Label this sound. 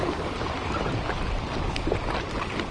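waves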